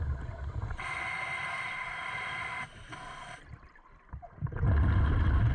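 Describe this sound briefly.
Scuba diver breathing through a regulator underwater: a low bubbling rumble on each exhale alternates with a hissing inhale, with short pauses between breaths, about three breath cycles.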